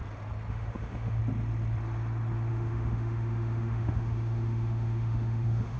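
Diesel engine of a 1998 International tri-axle dump truck running while its hydraulic hoist raises the dump box: a steady low drone that grows louder and firmer about a second in as the hoist takes the load, then steps to a slightly higher pitch near the end.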